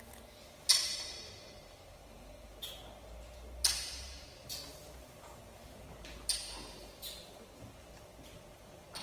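Sparse, irregular strikes on small hand-held metal percussion, a small cymbal hit with a stick, each hit leaving a short bright ring; the loudest comes about half a second in, with another strong one about three and a half seconds in. A sung note cuts off right at the start.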